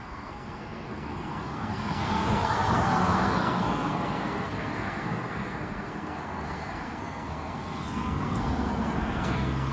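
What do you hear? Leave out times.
Road traffic going past.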